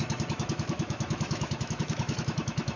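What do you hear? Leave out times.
Outrigger fishing boat's engine running.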